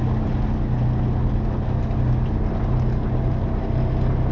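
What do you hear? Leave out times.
Off-road vehicle's engine running steadily while riding a gravel track, a constant low drone with rough tyre and road noise over it.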